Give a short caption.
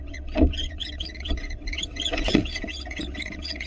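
Barn owls calling inside a nest box, in rapid high twittering chatter that comes in three bursts.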